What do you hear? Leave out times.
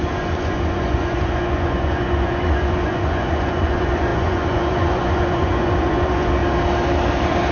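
Union Pacific diesel locomotive rolling slowly past at close range, its engine running with a steady whine over the rumble of wheels on rail.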